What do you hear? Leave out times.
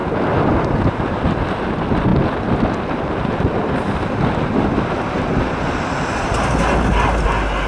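Wind buffeting the microphone of a camera mounted on a moving recumbent bicycle, mixed with rumble from the road and scattered knocks from the bike.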